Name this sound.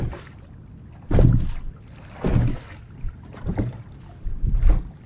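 boat hull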